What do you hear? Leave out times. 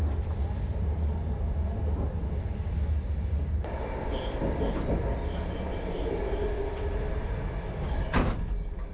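Interior of a moving passenger train's sleeping car: a steady, heavy rumble of the carriage running on the rails.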